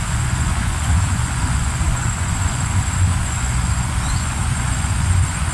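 Outdoor ambience of insects trilling steadily in a high, even chorus, over a low, uneven rumble.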